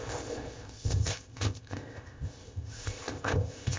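Tarot cards being handled: a card drawn off the deck and laid on the countertop, with rustling and a few light taps, the loudest near the end.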